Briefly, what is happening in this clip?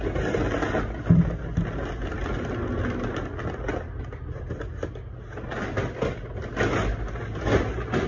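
Irregular clicks, knocks and rustling over a low steady rumble.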